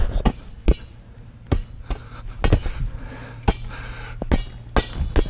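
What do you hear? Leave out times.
Irregular thumps and slaps from bouncing on a trampoline mat and hitting a large inflatable rubber ball back and forth.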